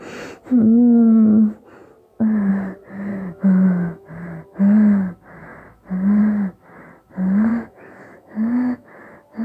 Sound effects > Other
Girl soft moaning
Girl, moaning, mastrabate